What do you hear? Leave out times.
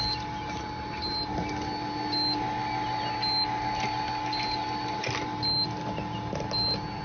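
Steady electric hum of a small motor.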